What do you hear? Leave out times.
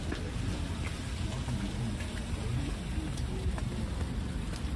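Street traffic on a slush-covered road: car engines and tyres hissing through wet snow.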